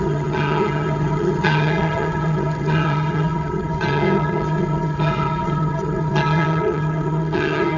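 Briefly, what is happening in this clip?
The parish church's bells, cast by Oberascher in 1948, pealing together: several bells tuned c', e', g' and a' swing and strike over and over in overlapping strokes, their tones hanging on between strikes.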